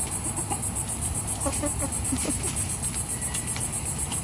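Crickets chirping in a steady, high, pulsing trill, with a few short, soft clucks from the poultry about two seconds in.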